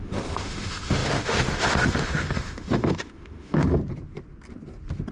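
Round plastic twist-on hatch cover being handled and put back on a plastic kayak's front hatch: rustling handling noise, a sharp knock a little over three and a half seconds in as the cover meets the rim, then small clicks as it is turned shut.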